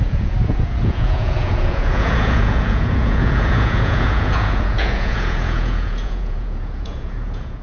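Road vehicle and traffic noise, a steady heavy rumble that fades away over the last two seconds.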